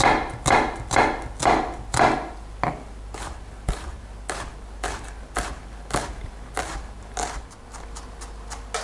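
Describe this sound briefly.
Chef's knife chopping an onion on a wooden cutting board, dicing it fine.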